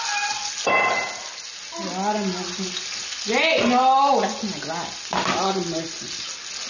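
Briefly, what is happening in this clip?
Sliced hot dogs sizzling in hot oil in a nonstick frying pan.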